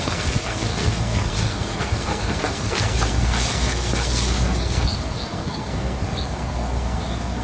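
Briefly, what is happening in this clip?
A dog panting close by.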